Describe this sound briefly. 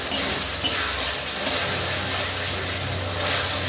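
Onion, tomato and ginger-garlic paste sizzling in mustard oil in a kadai over a high gas flame, stirred continuously with a wooden spatula that scrapes and knocks against the pan in many short clicks over the steady frying hiss.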